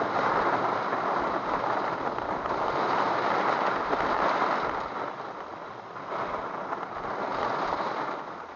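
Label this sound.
rain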